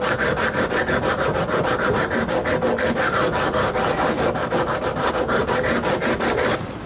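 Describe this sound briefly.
A card scraper's edge being rubbed back and forth on a sharpening stone in quick, steady strokes.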